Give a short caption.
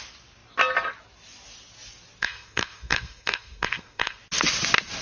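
Dry straw crackling and popping as it catches fire.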